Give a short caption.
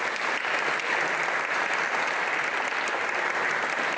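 Audience applauding steadily and without a break.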